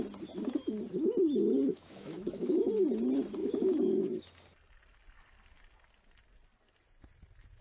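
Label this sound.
pigeon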